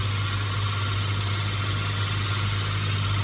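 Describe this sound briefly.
Pillar drill running with a Forstner bit cutting slowly into an acrylic sheet: a steady motor hum under a steady hiss of cutting.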